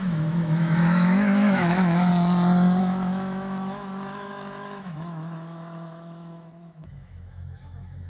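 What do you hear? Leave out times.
Rally cars passing one after another at speed, engines revving hard through the corner, the first an orange Lada 2101. Each pass swells to a peak and fades, with about four passes and abrupt breaks between them.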